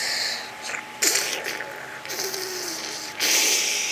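Rattling, ratchet-like scraping close to the microphone in four short spells with brief gaps between them.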